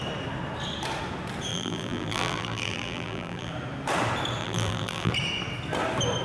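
Badminton play in a large, echoing sports hall: several sharp racket strikes on the shuttlecock, mostly in the second half, with short high squeaks of shoes on the court floor.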